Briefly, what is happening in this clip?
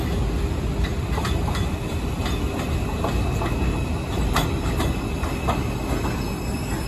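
New York City subway train running through the station with a steady low rumble of wheels on rail.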